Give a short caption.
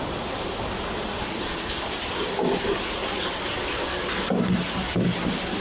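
A spoon knocking and scraping in a plastic mixing bowl as soft biscuit dough is stirred.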